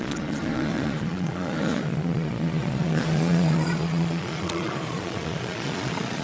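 A motor vehicle engine running, its hum growing louder to a peak about three and a half seconds in and then easing off.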